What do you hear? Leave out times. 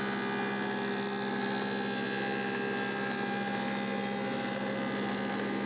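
Woodmaster thickness planer running steadily with a motor hum as its knives plane a rough black walnut board, with a hissing cutting noise.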